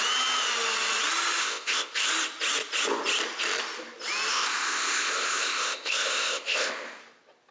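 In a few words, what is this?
cordless drill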